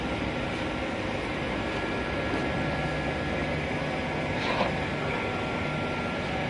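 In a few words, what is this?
background hum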